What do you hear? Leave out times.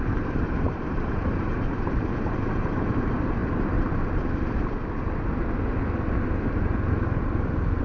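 Kawasaki Versys 650 parallel-twin engine running steadily while riding, mixed with a constant rush of wind over the microphone.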